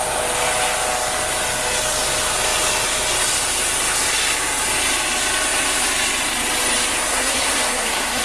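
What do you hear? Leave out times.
Eurocopter EC135 helicopter lifting off and climbing away, its turbine whine and rotor noise running loud and steady.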